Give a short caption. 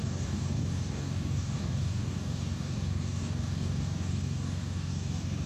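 An engine idling: a steady low hum that holds at one level and pitch throughout.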